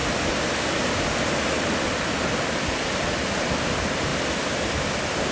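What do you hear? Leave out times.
Steady rush of sea surf mixed with wind on the microphone.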